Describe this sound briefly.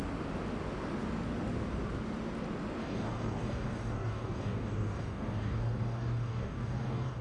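City street traffic: vehicle engines run in a steady rumble, with a low hum.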